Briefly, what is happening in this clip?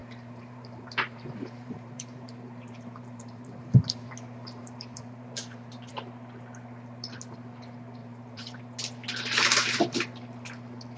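A cat eating wet food from a stainless steel bowl: soft wet chewing and lapping with many small scattered clicks, over a steady low hum.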